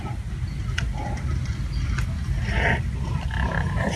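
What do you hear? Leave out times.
White rhinoceroses making a few short, faint vocal sounds.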